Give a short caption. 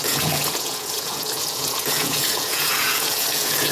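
Thick chana sheera bubbling and sputtering in a steel pan at its final, thickened stage, with a steady sizzling hiss. A metal spoon stirs and knocks against the pan a few times.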